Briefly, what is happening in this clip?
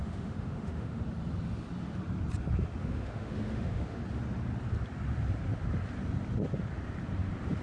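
Wind buffeting a phone microphone over a low rumble, with a few sharp thumps.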